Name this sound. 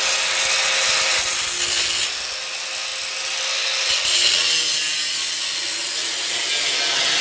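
angle grinder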